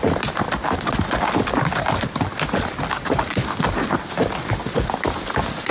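A horse's hooves clopping: an uneven run of sharp knocks, several a second.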